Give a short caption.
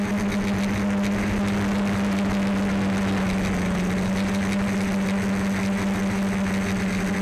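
DJI Flame Wheel F450 quadcopter's motors and propellers in flight, a loud, steady hum whose pitch barely changes, picked up by the camera mounted on the airframe.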